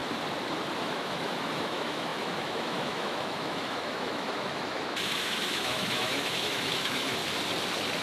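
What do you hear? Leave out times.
A river rushing over rocks, a steady wash of water noise that steps up a little louder and brighter late on.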